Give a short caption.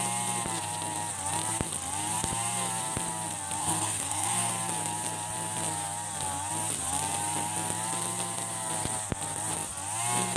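Mitsubishi TU33 33 cc two-stroke backpack brush cutter running at high revs while cutting tall grass, its engine pitch wavering up and down with the load.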